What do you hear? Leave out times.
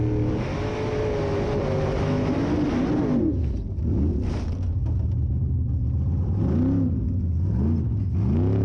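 Formula Offroad buggy's engine heard from inside the cockpit, revving hard and rising and falling in pitch over and over, with a few sudden dips as the throttle comes off and some sharp knocks.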